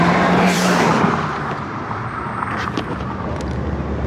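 Road and engine noise heard from inside a moving car's cabin, with a loud rushing swell in the first second or so, then a steadier, quieter hum with a few light clicks.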